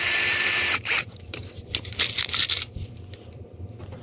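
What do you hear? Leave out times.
Cordless drill spinning up and drilling a small pilot hole into the wooden frame of a tip-up.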